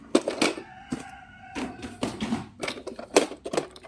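A hard plastic toy bus being handled and turned over: a string of sharp clicks and knocks of plastic against hand and packaging.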